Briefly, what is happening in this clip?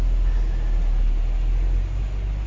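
Fuso Fighter dump truck's diesel engine and drivetrain heard from inside the cab while driving.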